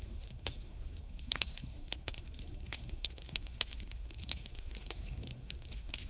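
Wood fire crackling: irregular sharp pops and snaps, several a second, over a low steady rumble.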